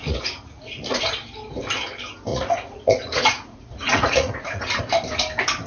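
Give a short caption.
Milk pouring from a carton into a stainless steel saucepan: a faint, uneven splashing of liquid.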